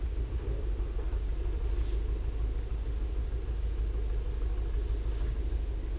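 Low steady rumble on the camera's microphone, even throughout, with no distinct events.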